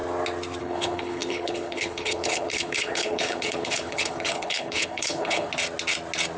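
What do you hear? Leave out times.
Razor blade scraping paint off a metal ground point on the engine.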